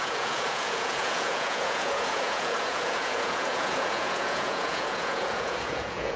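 O gauge model Milwaukee Road Hiawatha passenger cars rolling past on three-rail track: a steady noise of metal wheels running on the rails. A lower hum joins near the end.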